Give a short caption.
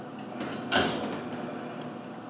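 Steady electrical-mechanical hum of an industrial ultrasonic cleaning system and its basket-handling robot.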